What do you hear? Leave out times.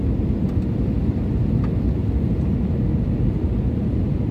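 Jet airliner cabin noise on approach, heard from a window seat: a steady low rumble of engines and airflow with a faint even hum.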